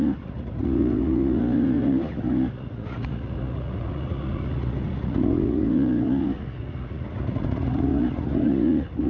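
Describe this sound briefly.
Off-road dirt bike engine under the rider, revving up and dropping back again and again in short, uneven bursts as the throttle is opened and rolled off through a twisting trail.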